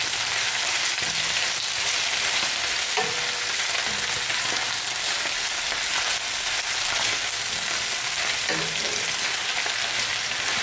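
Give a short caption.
Spinach and garlic sizzling in a nonstick frying pan, stirred with a wooden spoon.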